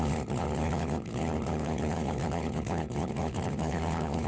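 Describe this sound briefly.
Homemade valveless pulse jet built from scrap cans running steadily, its tube red hot: a loud, unbroken drone with a few sharp crackles.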